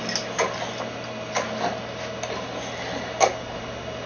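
Babies sucking on feeding bottles: a few soft, irregular clicks and smacks, the loudest late on, over a faint steady hum.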